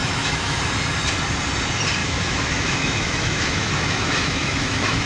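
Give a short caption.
Freight train of loaded container wagons rolling steadily past, with the wheels clicking irregularly over the rail joints and a thin metallic squeal from the wheels running through.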